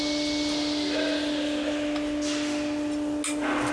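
Steady electrical hum at one pitch, with light handling rustle of wires and one sharp click about three and a half seconds in as a wiring connector is pushed home.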